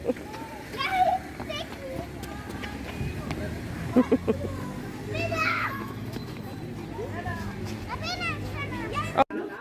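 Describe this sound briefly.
Young children's voices at play outdoors: short high calls and squeals from a toddler, with other children in the background.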